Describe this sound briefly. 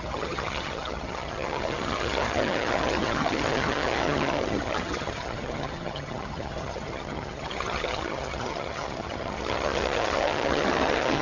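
Sea waves washing onto the shore over a steady hiss of surf.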